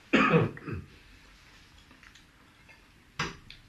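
A man coughing: one loud cough with a falling pitch about a third of a second in, a smaller one right after it, and a shorter cough or throat-clear near the end.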